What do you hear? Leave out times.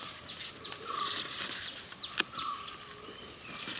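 Wild colocasia (taro) leaf stalks snapping as they are picked by hand, three sharp snaps, with birds chirping in the background.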